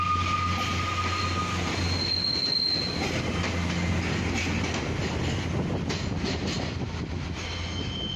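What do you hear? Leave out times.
Northern Class 142 Pacer diesel multiple unit pulling away: its underfloor diesel engines drone steadily while its rigid four-wheel axles squeal on the curving track. The squeal comes as long single tones that change pitch.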